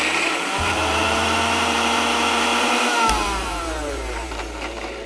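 Electric mixer grinder running, grinding soaked white sesame seeds with garlic and oil into a paste. About three seconds in it stops with a click and winds down with a falling whine.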